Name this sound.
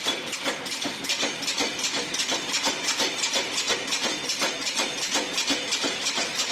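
power hammer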